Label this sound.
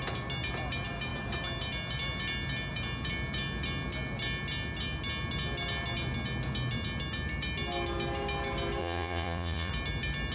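crossing bell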